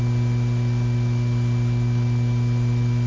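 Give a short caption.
Steady electrical hum with a light hiss, unchanging throughout. No handling or mechanical sounds are heard.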